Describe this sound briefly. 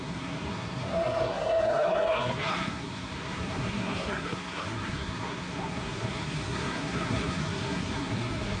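Ocean surf breaking and washing over the rocks of a jetty, with wind buffeting the microphone.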